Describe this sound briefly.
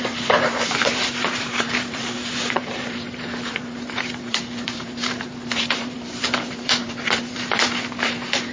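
Printed paper sheets being handled and unfolded close to the microphone.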